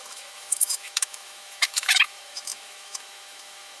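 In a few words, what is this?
drill press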